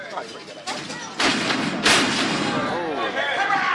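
Sharp impacts of wrestlers in a ring: two loud cracks, about a second and a half and two seconds in, the second the loudest. Spectators shout around them.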